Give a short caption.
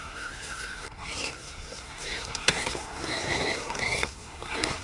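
Electric motor and drivetrain of an Element RC Gatekeeper rock crawler whining, the pitch wavering up and down with the throttle.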